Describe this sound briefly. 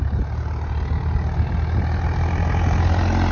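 Swaraj 855 tractor's three-cylinder diesel engine running hard at full throttle under load, pulling a disc harrow through ploughed soil.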